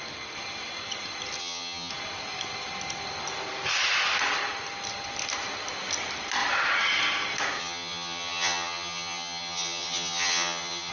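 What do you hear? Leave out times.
Clicks and short scraping noises from hands adjusting and handling the metal housing of a wall-mounted laser positioning lamp, with a few louder rasps.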